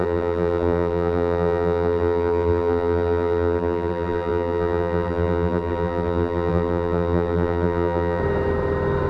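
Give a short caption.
Kamov Ka-26 helicopter in flight, heard from inside the cockpit. Its two Vedeneyev M14V-26 nine-cylinder radial engines run at a steady working power over a low drone, with the steady siren-like whine of the engines' iron cooling fans on top.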